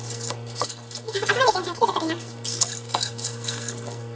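Metal kitchen tongs clicking as crisp-fried chicken gizzards are picked out of a ceramic bowl and dropped onto paper towels, in a run of light, irregular clicks and clatters. A steady low hum runs underneath.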